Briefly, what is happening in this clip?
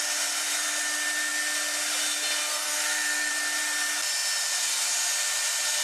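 Multi-spindle CNC wood carving router cutting a wave pattern into a board.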